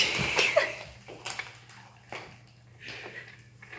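Rustling and crinkling of a large white packing sheet as a cat pounces into it and burrows underneath. The rustling is loudest in the first second, then breaks into scattered shorter rustles.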